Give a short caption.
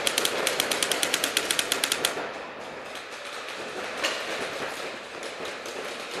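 Paintball markers firing in an indoor hall.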